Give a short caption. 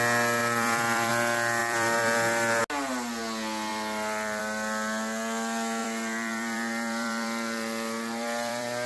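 Benchtop thickness planer running as it planes rough-sawn Douglas fir boards; its motor's whine sags in pitch and recovers several times.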